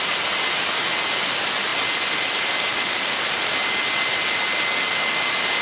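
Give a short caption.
Garrett GTCP85 aircraft auxiliary power unit, a small gas turbine, running at constant speed: an even roar with two high whining tones held through it. It is driving its alternator with a bank of light bulbs on as the load.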